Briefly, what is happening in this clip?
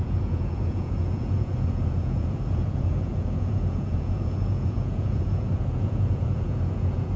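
Steady low rumble on board a large container ship under way, with a few steady low hums in it and no sharp events.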